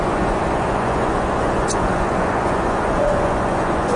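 Steady cabin noise of a Boeing 777-300ER in flight: an even, low rush of engine and airflow noise, with a faint click about two seconds in.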